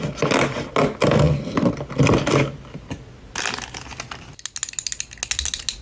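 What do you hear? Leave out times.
Hands handling a cardboard advent calendar: many sharp fingernail taps and clicks on the cardboard, with stretches of scraping and rustling as its little doors are pushed open.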